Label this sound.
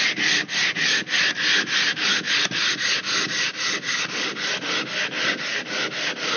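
hand sanding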